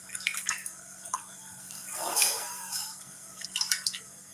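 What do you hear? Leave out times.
A spatula stirring a thick green agar-agar pudding mixture in a non-stick frying pan.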